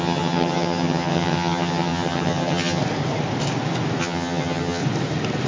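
Steady outdoor background rumble, like distant road traffic, with a few faint high clicks scattered through it.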